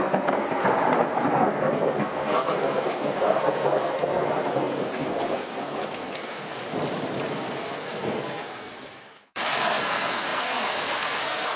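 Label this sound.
thunderstorm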